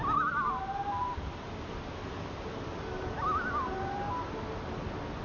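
Creek water rushing steadily, with a songbird singing the same short phrase twice: a quick wavering trill followed by a lower, held whistle.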